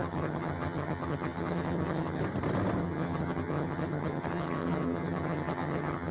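Twin-engine, nitro-burning Top Fuel Harley-Davidson V-twin drag bikes running loud, with a rapid, ragged staccato firing.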